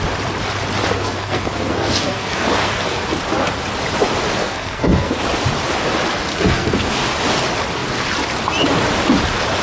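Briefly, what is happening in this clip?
Wind buffeting the microphone and choppy lake waves splashing against the hull of a small sailboat under sail, with scattered sharp slaps and knocks.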